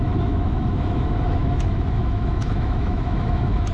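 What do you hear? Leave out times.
Wind rushing over the microphone and tyre noise of a road bicycle ridden fast, a loud steady rumble with a thin steady whine running through it and a few brief clicks.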